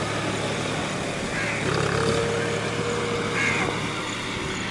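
An engine running steadily with a low hum. Three short higher-pitched sounds come over it, about two seconds apart.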